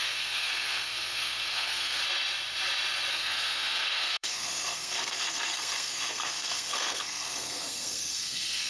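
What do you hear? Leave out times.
Air carbon arc gouging: a copper-coated carbon rod arcing on steel while a jet of compressed air blows the molten metal away, a loud steady hiss.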